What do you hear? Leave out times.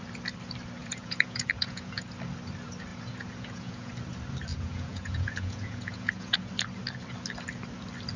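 Cat eating wet turkey pâté.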